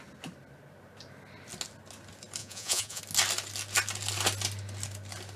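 Foil wrapper of a 2019 Topps Holiday baseball card pack being torn open and crinkled by hand, a run of crackling tears and rustles loudest from about three to five seconds in.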